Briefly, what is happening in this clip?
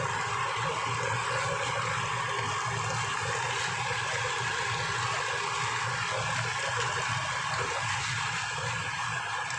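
Taiwanese spinach (pocai) sizzling steadily in hot oil in a nonstick pan as it is stir-fried, with a few faint clicks of the spatula against the pan.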